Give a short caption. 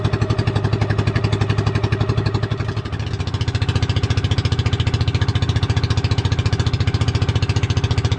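Engine of a small motorized outrigger boat (bangka) running steadily underway, a fast even putter.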